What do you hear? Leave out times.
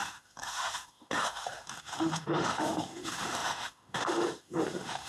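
Wet squelching of a hand kneading raw minced mutton with a ground masala paste in a plastic bowl, in irregular bursts.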